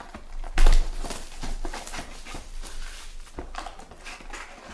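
A shrink-wrapped cardboard box of trading cards being handled, with a knock about a second in. Then a run of crackling and rustling as fingers pick at the plastic wrap to tear it open.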